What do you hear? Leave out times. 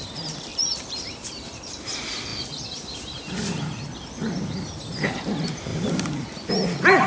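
Large black dog vocalising over his stick. After a quieter start come repeated low grumbles.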